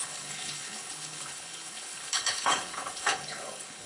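Food sizzling in a stainless steel frying pan while a fork stirs it, with a few sharp metal clinks of the utensil against the pan a little past halfway.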